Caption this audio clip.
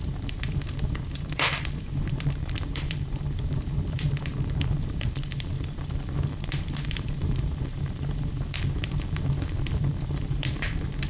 crackling-fireplace-nature-sounds-8012
Fire, crackle, burning, soun, crackling